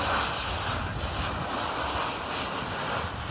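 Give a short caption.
Jet airliner passing close on its landing approach.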